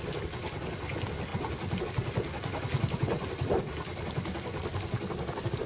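A small sailing boat's engine running steadily while motoring against the tide, with wind buffeting the microphone.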